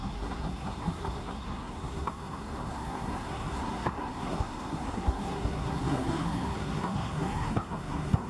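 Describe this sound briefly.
GWR 2800-class 2-8-0 steam locomotive 2857 working a train, its exhaust beats chuffing in a rapid regular rhythm and steam hissing. The sound grows steadily louder as the engine approaches and passes.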